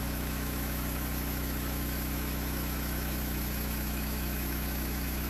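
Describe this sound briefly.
Portable band sawmill running steadily, its engine held at speed as the band blade cuts lengthwise through a log.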